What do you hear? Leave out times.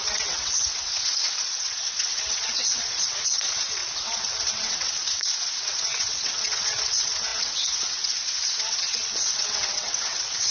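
A woman breathing slowly and softly in and out during a belly-breathing exercise.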